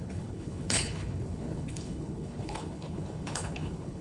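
A few faint, irregular clicks and taps of a measuring spoon against a small spice jar as pumpkin pie spice is scooped out, the clearest about a second in.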